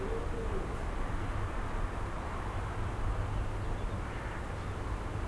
Ambience - morning - window - city - calm - pigeon
Morning ambience at a city window with occasionnal pigeons.
ambiance, ambience, birds, calm, city, field-recording, morning, pigeon, town, window